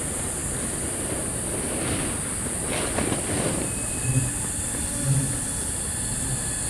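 Steady high-pitched insect chorus droning without a break. From about two seconds in it is joined by a few brief rustles and then three soft, low thuds about a second apart.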